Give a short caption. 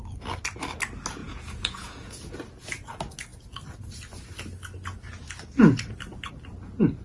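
Small crunchy chip snack being bitten and chewed close to the microphone, with many quick crunches throughout.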